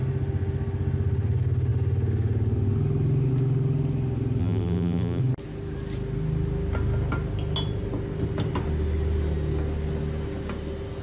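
Low engine rumble of a motor vehicle, its pitch wandering, with a steady hum underneath; it breaks off abruptly about halfway through. Several light metallic clicks follow as a threaded steel rod is handled and set between bench-vise jaws.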